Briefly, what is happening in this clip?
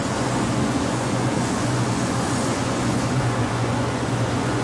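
Industrial exhaust fan running steadily: an even rush of moving air over a constant low hum.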